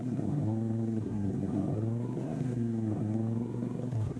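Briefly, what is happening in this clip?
2011 Victory Vision's 106-cubic-inch V-twin running through Freedom Performance true-dual exhaust pipes.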